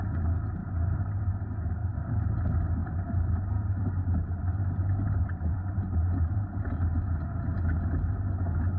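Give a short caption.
Off-road vehicle engine running at low speed, a steady low drone, as the vehicle crawls over a rocky dirt trail, with faint scattered knocks from the tires and body over stones.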